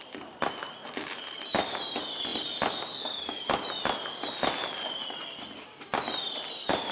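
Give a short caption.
Fireworks display.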